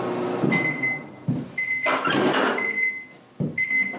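Countertop microwave oven running with a low hum that stops under a second in, then beeping four times with a high steady tone at the end of its cycle. In between are clunks and knocks as the door is popped open and a tray is slid out.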